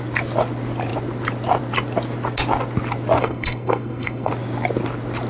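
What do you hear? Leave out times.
Close-miked chewing of a mouthful of sashimi.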